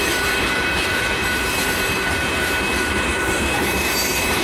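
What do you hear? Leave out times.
Loaded rock train's hopper cars rolling steadily past.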